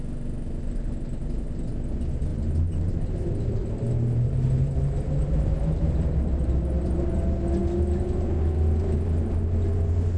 Trackless Trolley
Recording inside the trolleybus during its movement.The recording was made on a smartphone Xiaomi Mi 10t Pro.
electric, transport, trolleybus, urban